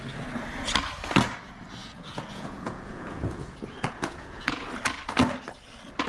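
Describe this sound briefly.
Skateboard wheels rolling on smooth concrete, with repeated sharp clacks of the tail popping and the board landing during flatground tricks.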